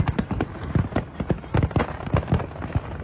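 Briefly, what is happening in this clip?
Aerial fireworks display in full barrage.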